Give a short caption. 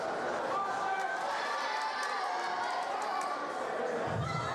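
Spectators shouting and calling out to boxers, many voices overlapping.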